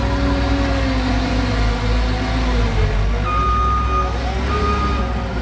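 Caterpillar compact track loader's diesel engine running under load, its pitch rising and falling as the machine pushes dirt. About halfway through, its backup alarm sounds three long beeps.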